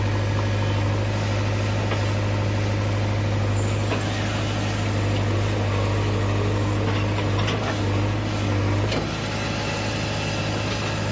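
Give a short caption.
JCB 3DX backhoe loader's diesel engine running at a steady speed, heard from the operator's cab, with a few clunks as the backhoe bucket digs into soil.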